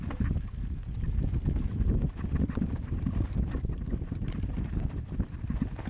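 Wind rumbling on a helmet camera's microphone as a mountain bike descends a rough dirt singletrack, with the frequent knocks and rattles of the bike over bumps.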